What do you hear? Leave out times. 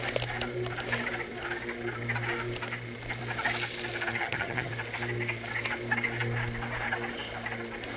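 A chorus of hundreds of frogs calling from a swamp pond, faint and steady: a continuous mass of overlapping calls with no break.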